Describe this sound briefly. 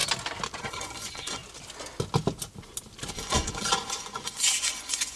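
Romex (NM) cable being stripped and worked into an electrical box with a hand cable stripper: handling rustle and scattered small clicks.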